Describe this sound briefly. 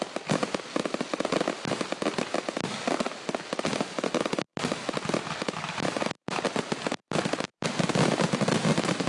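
Aerial fireworks display.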